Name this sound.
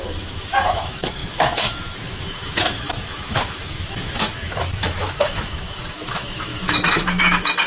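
dishes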